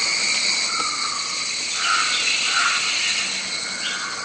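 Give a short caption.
Outdoor ambience.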